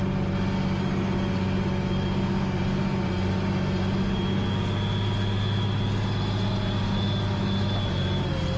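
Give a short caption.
Tractor diesel engine running steadily under load while pulling a harrow, heard from inside the cab, with a thin high whine over it.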